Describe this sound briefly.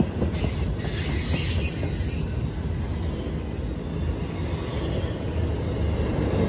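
Double-stack intermodal freight train's container well cars rolling past at close range: a steady loud rumble and clatter of steel wheels on the rails.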